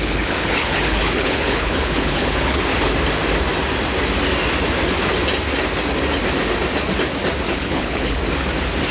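Freight train of open-top hopper cars rolling past at close range: a steady, loud low rumble of steel wheels on the rails, with faint scattered clicks.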